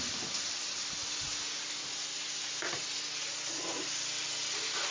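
Venison steaks frying in butter in a pan, a steady sizzle, with one sharp click a little under three seconds in.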